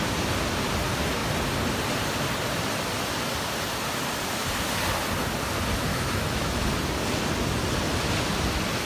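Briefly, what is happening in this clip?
Small sea waves breaking and washing over rocks at the shoreline.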